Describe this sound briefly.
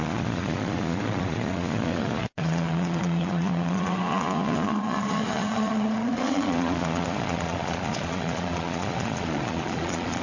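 Street traffic with car engines running as cars creep along slowly.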